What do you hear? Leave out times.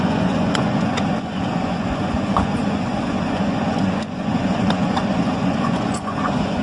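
A steady low hum over a constant background noise, with a few faint light ticks and taps as small paper toy pieces are handled.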